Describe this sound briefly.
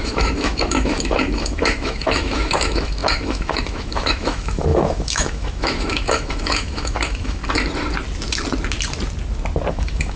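Close-miked chewing of a crisp waffle filled with whipped cream: many small crunches and wet mouth clicks, steady throughout.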